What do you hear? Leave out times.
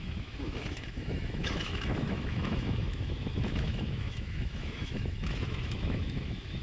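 Wind buffeting the microphone of a mountain bike riding fast down a dirt trail, with the rattle and small knocks of the bike and tyres over the ground.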